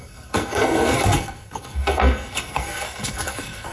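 Unpacking a cardboard shipping box on a workbench: rustling and scraping of packaging from about half a second in, then a dull thump about two seconds in and lighter handling clicks.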